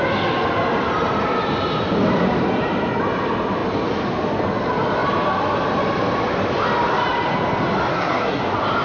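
Steady din of an indoor ice rink: voices echoing, with drawn-out calls rising and falling over a constant noisy background.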